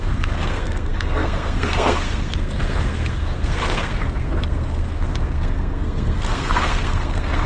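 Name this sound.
water lapping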